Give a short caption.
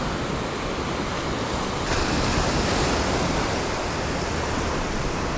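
Steady rush of surf washing up the beach, with a low rumble of wind on the microphone.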